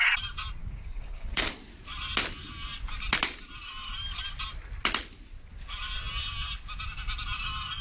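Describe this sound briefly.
Geese honking in a dense, continuous chorus of overlapping calls.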